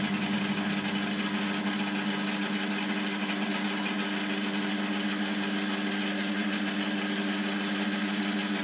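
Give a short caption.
Metal lathe taking a facing cut across a cast iron workpiece: the spindle drive hums steadily at one pitch under the hiss and scrape of the tool cutting chips.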